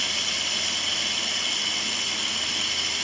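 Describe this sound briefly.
Countertop blender with a glass jar running steadily, whipping eggs and sugar into a frothy cake batter.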